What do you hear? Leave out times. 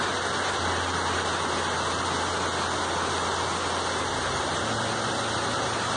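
Heavy rain pouring down: a dense, steady hiss of falling water.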